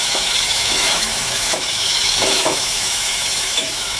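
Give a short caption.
Tomatoes, green chillies and spices sizzling in hot oil in a metal pot as the masala is fried.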